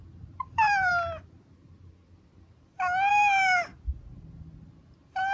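Domestic cat meowing three times, about two seconds apart, each meow lasting under a second.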